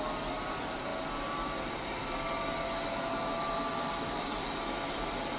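Sharp Crown BL608 robot vacuum cleaner running: a steady hiss of its suction fan with a motor whine that drifts slightly in pitch as it drives over the tiled floor.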